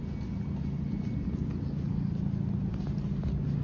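A steady low mechanical hum, with faint footsteps on asphalt.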